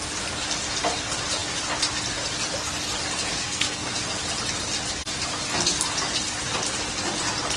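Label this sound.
rain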